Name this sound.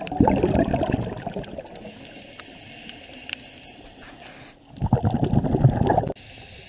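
scuba bubbles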